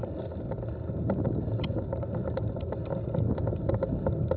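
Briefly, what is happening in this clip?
Mountain bike rolling fast over a rough, stony dirt track: a continuous tyre rumble and rattle, with frequent sharp clicks and knocks from stones under the tyres and the bike's parts jolting.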